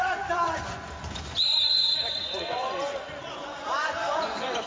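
Players and spectators shouting in an echoing sports hall during an indoor football game, with the ball thudding on the court and against feet.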